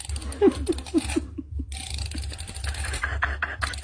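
A fine-toothed flea comb raking through a tabby cat's fur, a quick run of short scratchy strokes and clicks.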